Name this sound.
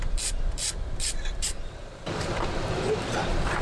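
ratchet wrench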